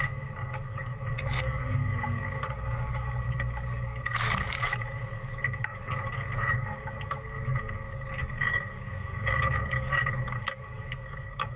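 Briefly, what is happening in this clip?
Off-road 4x4's engine running steadily as the rig crawls over rough trail ground.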